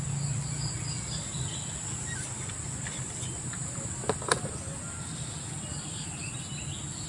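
Steady high-pitched drone of insects, with two sharp clicks about halfway through as a thermos flask's cap is handled.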